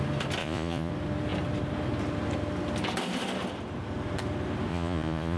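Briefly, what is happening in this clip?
Ship's deck crane machinery running steadily while hoisting a net of tuna, its hum stepping up and down in pitch as the load shifts.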